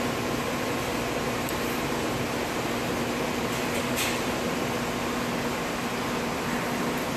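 Steady machine hum with a hiss, the room's constant background noise, with a couple of faint soft clicks, about one and a half seconds in and again midway.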